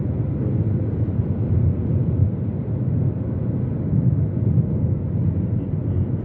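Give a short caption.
Steady low rumble of a car driving along a road, heard from inside the cabin: tyre, road and wind noise with no changes.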